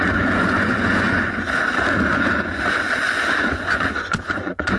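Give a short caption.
Snowboard sliding and carving over snow, a continuous rushing scrape mixed with wind on the microphone, heard from a camera mounted on the board's nose.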